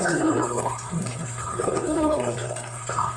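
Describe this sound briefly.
Rain falling on a wet concrete yard.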